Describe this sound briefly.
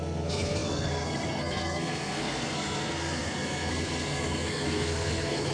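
1989 Toshiba BTD-200-Q horizontal boring machine running under power, a steady hum with several held tones.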